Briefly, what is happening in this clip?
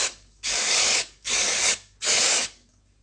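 Brake cleaner sprayed from an aerosol can onto a milling machine's leadscrew shaft.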